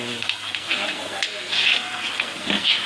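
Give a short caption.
Indistinct voices of people talking in a room, mixed with rustling and scattered knocks and clicks from a handheld phone being moved about.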